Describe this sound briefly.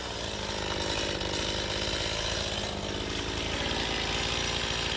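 Stihl MS171 two-stroke chainsaw bucking firewood logs: three long bursts at full throttle as it cuts through the wood, dropping to idle in between, with a few quick throttle blips.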